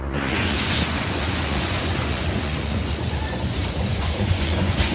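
Freight cars of a CSX manifest train rolling past close by: a loud, steady noise of steel wheels running on the rails.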